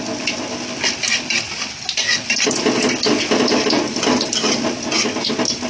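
Apem batter frying in shallow oil in an aluminium wok, sizzling, with a metal spatula scraping and tapping against the wok in short irregular clicks.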